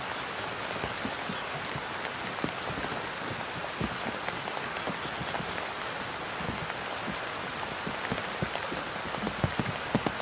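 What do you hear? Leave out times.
Steady rain falling on open water and grass, an even hiss dotted with many small, scattered drop taps.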